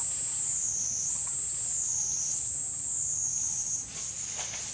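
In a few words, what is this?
insects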